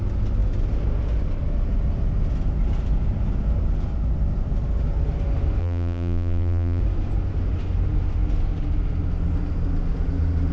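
Steady low engine drone and road rumble of a moving road vehicle.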